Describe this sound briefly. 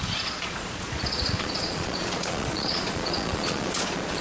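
Eurasian tree sparrow pecking at rice in a plastic tray, giving light sharp ticks now and then. Faint short high chirps recur throughout.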